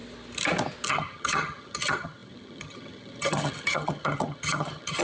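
Kitchen knife chopping green bell pepper on a wooden cutting board: a run of sharp knocks, a pause of about a second, then a second, quicker run of knocks.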